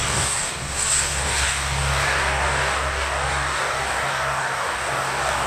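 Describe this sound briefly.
C-130H Hercules's four Allison T56 turboprop engines running as the aircraft taxis past: a steady high turbine whine over a deep propeller drone and a broad rushing roar.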